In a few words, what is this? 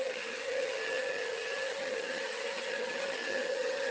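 vacuum cleaner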